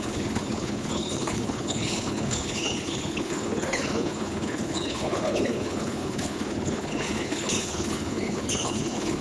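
Badminton doubles rally: sharp racket strikes on the shuttlecock at irregular intervals, with short high squeaks of court shoes on the hall floor, over a steady hum.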